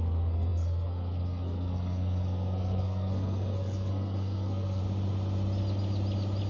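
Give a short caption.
Kenworth C509 prime mover's diesel engine pulling away under a heavy oversize load.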